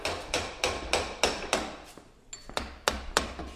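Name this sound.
hammer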